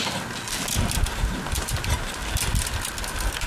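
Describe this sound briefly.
Irregular clicks and light metal rattling from a clothes wringer's T-handle clamp screws as they are turned by hand, tightening the wringer onto a table edge, with low scattered thumps.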